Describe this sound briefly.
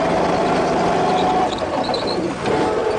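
Go-kart engine running at speed, heard from on board the kart.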